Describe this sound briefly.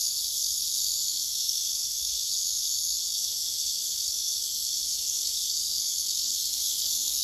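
Male cicadas singing: one steady, unbroken high-pitched buzz.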